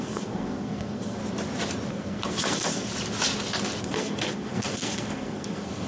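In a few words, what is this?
paper sleeve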